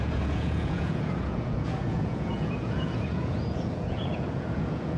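Outdoor residential ambience: a steady low background rumble with a few faint, short bird chirps.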